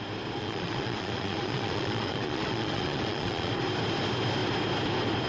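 Jet fighter on the runway: a rushing jet-engine roar with a high whine that grows steadily louder as the aircraft comes closer.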